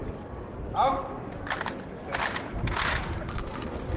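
A short shouted drill command, then a ragged clatter of many rifles being brought down from across the body to the side, with sharp metal clicks and knocks over about two seconds.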